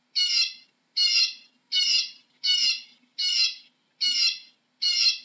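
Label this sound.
bullfinch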